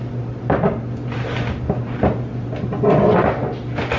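Glass jars with metal lids knocking as they are set down and handled on a kitchen counter: a sharp knock about three-quarters of a second in, another about two seconds in, and a short run of clatter near the end.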